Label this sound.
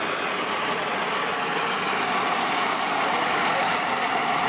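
motor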